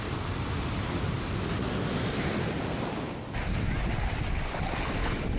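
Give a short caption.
Shallow sea water washing and lapping over a sandy beach, growing louder, with wind rumbling on the microphone.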